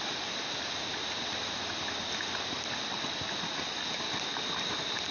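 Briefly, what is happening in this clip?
Hoofbeats of a ridden black mare on a soft dirt arena.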